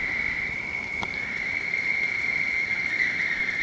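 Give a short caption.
A chorus of frogs trilling after a long rain, a continuous high-pitched drone.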